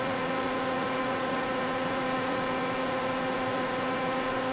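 Steady electrical hum made of several even tones over a faint hiss, unchanging throughout: the noise floor of the radio audio feed between transmissions.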